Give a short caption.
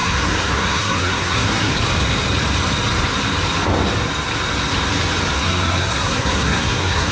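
Water spraying steadily from a handheld grooming-tub sprayer, rinsing shampoo off a small dog's coat.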